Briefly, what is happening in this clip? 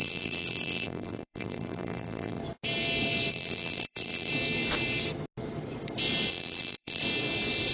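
Cordless split-end remover's small motor whining at a high pitch as hair is passed through its trimming head.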